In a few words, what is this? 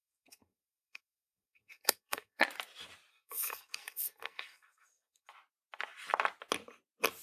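handling noise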